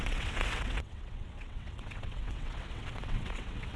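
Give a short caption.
Steady rain falling, heard as a dense even hiss over a low rumble.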